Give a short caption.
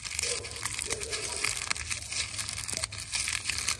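Mesh bag holding a dry sunflower head and loose seeds crinkling and rustling as it is handled, with many small scattered crackles.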